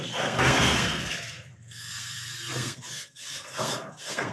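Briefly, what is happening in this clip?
Cordless drill driving screws up through ceiling board into a light-steel frame in short, irregular bursts, mixed with knocks and thumps against the board.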